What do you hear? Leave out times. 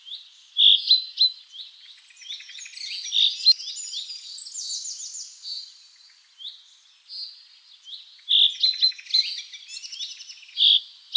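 Songbirds chirping and trilling in quick, high phrases.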